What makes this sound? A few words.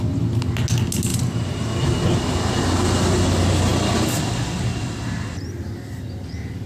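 remote control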